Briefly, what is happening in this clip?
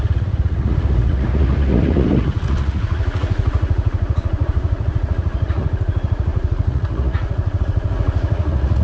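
A motorcycle engine idling close by, running with a steady, even beat.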